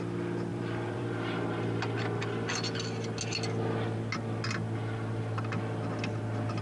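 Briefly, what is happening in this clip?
Steady low mechanical hum, like an engine running.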